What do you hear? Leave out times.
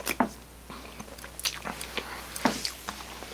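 Close-miked biting and chewing of a pizza slice.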